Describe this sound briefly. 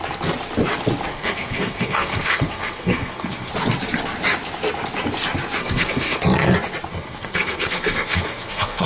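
Beagle puppy and Rottweiler play-wrestling: the dogs' breathing and the scuffle of their bodies and paws on carpet.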